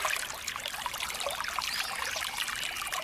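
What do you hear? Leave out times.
Water pouring from a small spout of a miniature pump into a shallow model pool, a steady trickle and splash.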